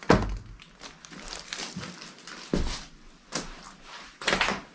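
Footsteps crunching and scuffing over scattered plaster debris and paper, with rustling and a few dull knocks at irregular intervals.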